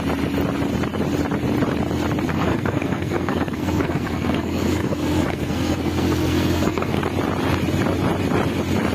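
Hero motorcycle engine running steadily while the bike is ridden at road speed.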